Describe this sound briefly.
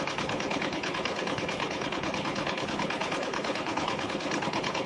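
Yanmar 155D diesel tractor engine idling steadily.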